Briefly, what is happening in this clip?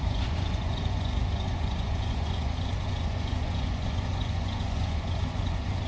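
Boat engine running steadily, a low even drone with no change in speed.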